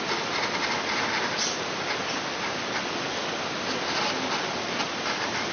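Graphite pencil scratching faintly on paper as lines are drawn, in short intermittent strokes.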